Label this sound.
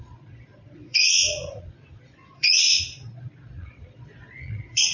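lovebird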